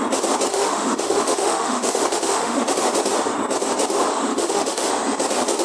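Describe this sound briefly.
Electric-hauled Indian Railways express train passing at speed alongside a station platform: a steady rush of wheels on rail, with a rapid, irregular run of sharp clacks as the bogies cross rail joints.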